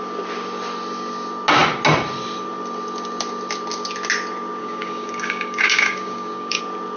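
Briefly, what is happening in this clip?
Eggshell cracking against a hard edge.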